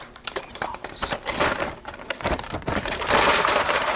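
Brown paper McDonald's takeout bag crinkling and rustling as it is handled right at the microphone, with a sharp crackle about one and a half seconds in and denser rustling near the end.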